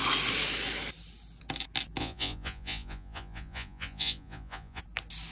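Small plastic snap-fit figure-kit parts being handled: a brief dry scraping rustle, then a quick run of sharp plastic clicks, about three or four a second, as pieces are pressed and snapped together, and another short scrape near the end.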